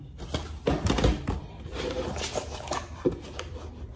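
Plastic DVD cases being handled and set down on a table: a few sharp clicks and knocks with faint handling noise between.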